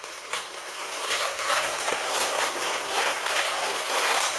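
Latex modelling balloons rubbing against each other and against the hands as they are twisted, a continuous scratchy rubbing broken by many irregular crackles.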